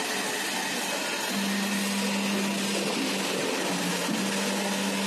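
Roof-sheet crimp-curving machine running, a steady mechanical whir and hiss as the profiled metal roofing sheet feeds through its crimping rollers. A low hum cuts in and out a few times.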